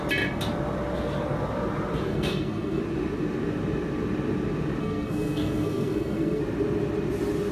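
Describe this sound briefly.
Steady roar of a commercial Chinese wok range.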